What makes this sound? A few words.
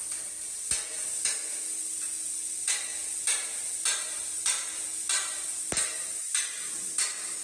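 hammer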